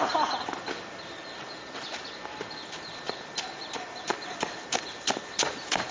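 The end of a man's shout right at the start, then footsteps on gravelly dirt coming toward the microphone, a few short crunching steps a second getting louder near the end.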